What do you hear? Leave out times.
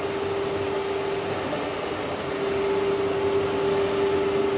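Four-spindle CNC nesting router running while working a wood panel: a steady spindle whine over a continuous rushing hiss of air and dust extraction.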